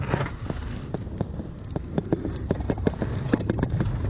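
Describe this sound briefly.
Mountain bike riding fast down a dirt trail: wind buffeting the microphone as a steady low rumble, with tyres running over dirt and gravel and frequent rattles and knocks from the bike over bumps.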